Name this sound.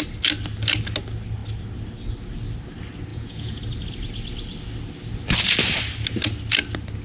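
rifle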